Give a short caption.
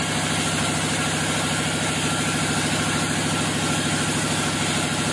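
Log band sawmill running steadily, a loud, even machine hum that holds the same pitch throughout without rising or falling.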